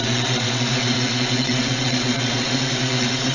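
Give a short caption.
Electric motors and propellers of a TBS Discovery clone quadcopter, heard from its onboard camera in flight: a loud, steady propeller hum with a high motor whine.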